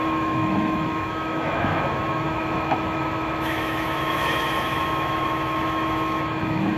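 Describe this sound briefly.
Mazak CNC lathe running with its spindle turning a crankshaft: a steady mechanical hum made of several constant tones.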